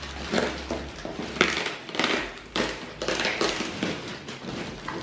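Clear plastic wrapping crinkling and rustling in irregular bursts as hands grip and move a plastic-wrapped toy.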